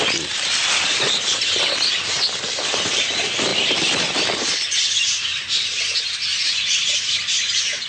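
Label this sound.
foliage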